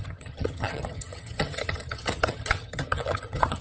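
Paper bag crinkling in the hands as it is handled and opened at the top, a quick run of small crackles.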